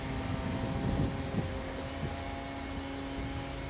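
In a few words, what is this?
freight train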